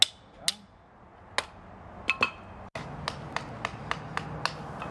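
Hatchet blows on wood at a stump chopping block, six sharp strikes with a short ring, splitting firewood. About two and a half seconds in it cuts off abruptly, leaving a steady low hum with light ticks about four a second.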